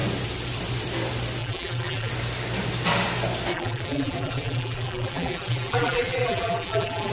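Tap water pouring steadily into a stainless steel sink while fish are rinsed and handled under the stream, over a steady low hum.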